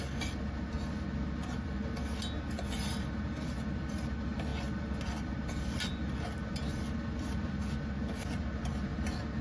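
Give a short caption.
A metal spoon stirring and scraping around the bottom of an enamel saucepan, mixing a dark sauce.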